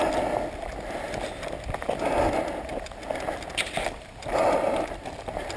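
Running footsteps on a dry dirt forest trail, irregular scuffs and clicks with a few short swells of rustling noise.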